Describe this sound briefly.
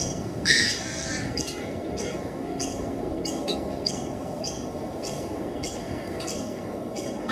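Birds calling.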